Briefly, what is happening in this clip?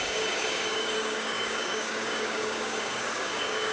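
Hoover FloorMate wet hard-floor cleaner running steadily as it is pushed over a hardwood floor.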